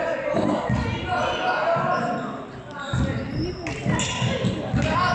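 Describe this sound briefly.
Indistinct voices of players and coaches echoing around a large sports hall, with a basketball bouncing on the hardwood court. The voices grow louder and more sustained in the later part.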